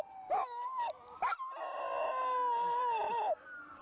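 Dog howling in a series of long held notes with short breaks between them, the longest drawn out for about a second and a half in the middle; the howling is the dog's response to a siren.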